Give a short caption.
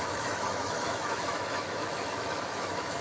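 Tempoyak and fried chilli paste sizzling in a wok as a spatula stirs it: a steady frying sizzle.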